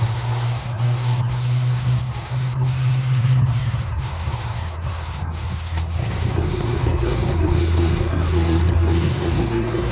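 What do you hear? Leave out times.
Spray gun misting water-based gilding glue.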